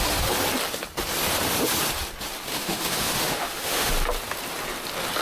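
Plastic rubbish bags rustling and crinkling and a cardboard box scraping against them as they are handled and shifted inside a large wheelie bin, close to the microphone.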